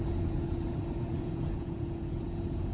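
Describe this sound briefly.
Steady engine and road noise heard from inside a moving bus's cabin.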